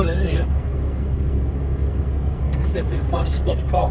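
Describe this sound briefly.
Steady low drone of a Mercedes-Benz Actros lorry's diesel engine and tyre noise, heard inside the cab while cruising at motorway speed.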